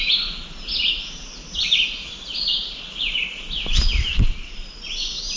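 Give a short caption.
Songbirds singing continuously, a dense run of quick high chirps and trills.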